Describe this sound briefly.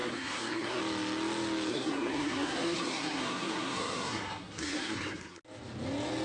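Small-block Chevy V8 of a mega mud truck running loud under heavy throttle, repeatedly revved up and down as the throttle is pumped, over the rushing noise of big tires churning and throwing mud.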